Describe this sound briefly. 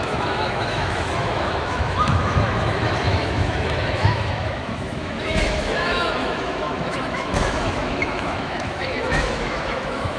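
Busy gymnasium with a hard echo: many children and adults talking indistinctly over one another, with soccer balls thudding and bouncing on the hardwood floor now and then.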